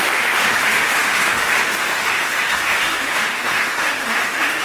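Audience applauding, the clapping dying away gradually.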